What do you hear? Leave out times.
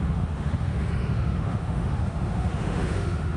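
Yamaha Aerox scooter being ridden along a road.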